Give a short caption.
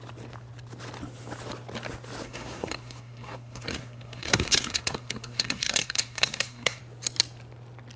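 Shock-corded aluminium poles of a compact Helinox-style folding camp chair clattering and clicking as the sections snap together and into the hub.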